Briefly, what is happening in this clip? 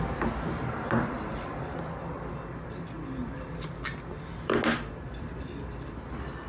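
Scissors snipping grey duct tape on foam backer rod.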